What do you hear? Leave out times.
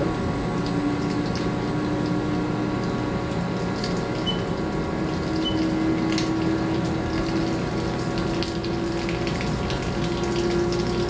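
Haas ST30 CNC lathe cutting a metal part under a Chip Blaster 3000 psi high-pressure coolant jet. The coolant hisses and splashes steadily over the hum of the running machine, and one tone climbs slowly in pitch through the cut.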